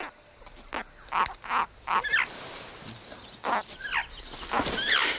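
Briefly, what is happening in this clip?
Bird chicks in a nest squeaking: a string of short, high calls, several sliding down in pitch.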